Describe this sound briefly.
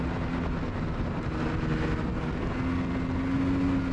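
Ski-Doo Expedition Xtreme snowmobile engine running under way, its pitch dipping and rising again several times as the throttle eases and opens, over a steady rushing noise.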